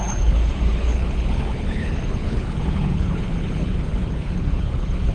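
Steady low engine rumble with a faint constant hum, typical of idling diesel engines.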